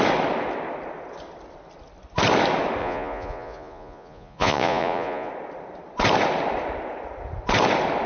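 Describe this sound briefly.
Six shots from a Cimarron Frontier single-action revolver in .45 Colt, firing 250-grain full metal case flat-nose rounds one-handed.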